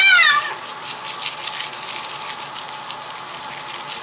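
A wet kitten meows once, loudly, the pitch rising then falling, in protest at being given a medicated shampoo bath.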